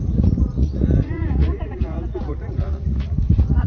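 People talking in voices, over a steady low rumbling noise.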